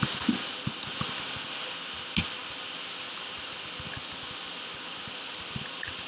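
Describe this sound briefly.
Typing on a computer keyboard.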